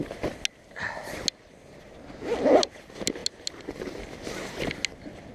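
A fabric shoulder bag being handled and opened by hand: rustling cloth, a zip and a series of short sharp clicks from its strap and fittings.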